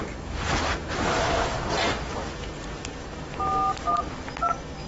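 A mobile phone's keypad beeping as a number is dialled: three short two-note beeps close together from about three and a half seconds in, the first the longest. Before them, a sharp click and some rustling.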